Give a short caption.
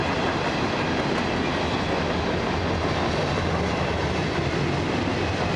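Freight train cars, autoracks and boxcars, rolling steadily past at close range: the continuous rumble and clatter of steel wheels on the rails.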